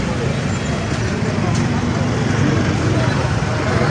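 Indistinct talking from a crowd of people over the steady low rumble of bus and other vehicle engines running in street traffic.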